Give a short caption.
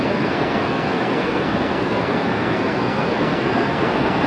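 Steady, unbroken noise of ocean surf breaking on a sandy beach.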